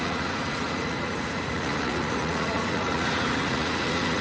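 Steady hum of industrial machinery, with a few faint steady tones running through it.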